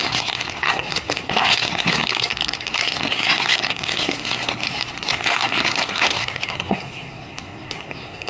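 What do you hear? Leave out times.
Plastic courier packaging crinkling and being torn open by hand, a dense crackle with sharp snaps now and then.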